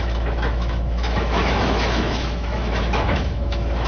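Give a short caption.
Yanmar mini excavator's diesel engine running steadily under load, with a higher whine at times as the hydraulics work. Crumpled, fire-burned steel roofing sheets scrape, crunch and clatter as they are gripped and dropped into a metal scrap trailer.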